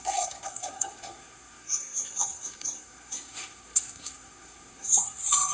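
Beagle puppy whimpering at a door in thin, high whines, waiting for her owner. There is a falling whine at the start, short high peeps in the middle and more whines near the end, with a few sharp clicks of claws scratching at the door.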